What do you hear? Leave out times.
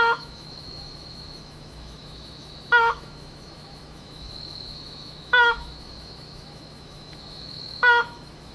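Slaty-legged crake (Rallina eurizonoides) calling.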